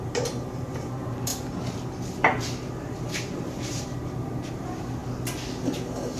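Light kitchen clatter: a few scattered knocks and clicks of a spatula and steel mixing bowl being handled, the loudest about two and a half seconds in, over a steady low hum.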